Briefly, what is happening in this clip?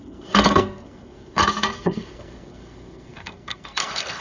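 Instant Vortex Plus air fryer in use.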